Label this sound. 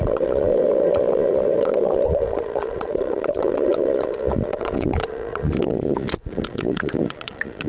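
water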